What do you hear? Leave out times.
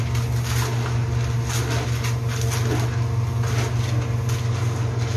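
Hands scooping and tossing yellow glutinous rice in a plastic basin: irregular soft rustles and clicks of grains falling against the plastic, over a steady low hum.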